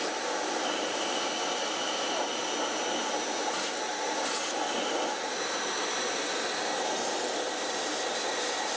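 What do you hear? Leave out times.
Vacuum cleaner running steadily with its hose nozzle in the smoke box of a coal-fired model steam locomotive, sucking out the char left from steaming, with a steady high whine over the rush of air.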